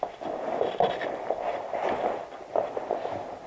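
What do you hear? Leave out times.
Rustling and handling of a fabric backpack being packed, with a few knocks.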